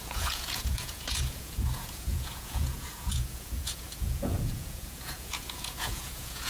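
Soft handling noise from cotton-gloved hands turning a Sony A6400 mirrorless camera over: irregular small clicks, taps and rustles of glove fabric on the camera body, the loudest about a second in.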